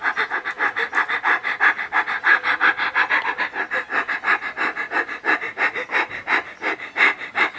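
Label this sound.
dog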